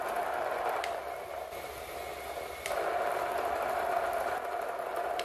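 Motor-driven generator rig running with a steady whine over a hiss. It drops in level about one and a half seconds in, comes back a second later, and gives a couple of faint clicks.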